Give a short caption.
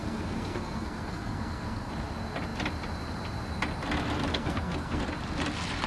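Tyres of a slowly rolling electric-converted 1978 Porsche Carrera crackling and crunching over gravel and grit.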